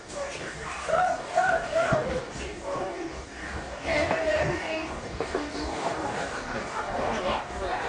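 People talking in short phrases, over a steady low rumble.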